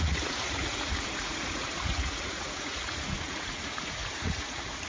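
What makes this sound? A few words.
running water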